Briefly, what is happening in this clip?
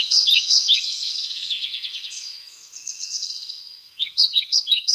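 A bird singing faintly.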